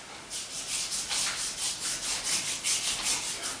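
Hands rubbing briskly over bare skin in quick, even strokes, about four a second, starting about half a second in: a vigorous massage rub to get the blood flowing.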